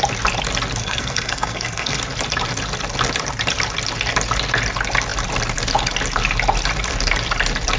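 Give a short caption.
Water running and trickling through grey PVC drain pipes.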